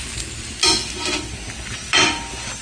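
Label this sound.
spatula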